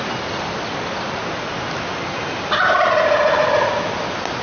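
A wild turkey gobbler gobbles once: a rattling call about a second and a half long, starting a little past halfway through. A single short click follows near the end.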